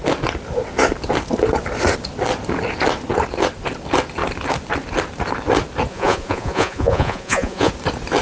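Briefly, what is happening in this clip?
Close-miked chewing of a mouthful of bibimbap with seasoned raw radish and bean sprouts: a continuous run of crunching with many small, quick mouth clicks.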